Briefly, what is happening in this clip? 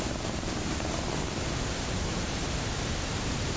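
Large waterfall's rushing water, a loud steady noise.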